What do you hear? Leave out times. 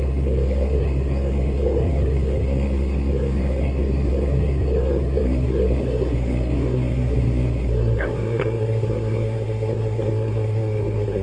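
Robin DR400 light aircraft's four-cylinder piston engine and propeller droning steadily, heard inside the cockpit on final approach.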